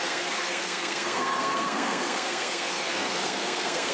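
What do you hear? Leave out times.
Twin jet engines of an F/A-18 fighter running at low power as it taxis.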